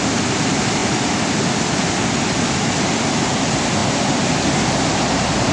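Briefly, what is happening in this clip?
Fast mountain river rushing over rapids: a steady, even noise of churning white water.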